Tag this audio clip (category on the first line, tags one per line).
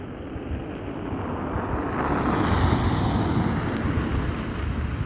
Sound effects > Vehicles
car
engine
vehicle